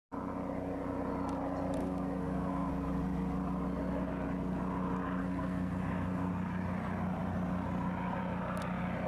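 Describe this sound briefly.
Police helicopter flying overhead: continuous loud engine and rotor noise over a steady low hum.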